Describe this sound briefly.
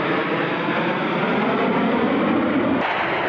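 Jet engines of USAF Thunderbirds F-16 Fighting Falcons running loud overhead during an aerobatic display.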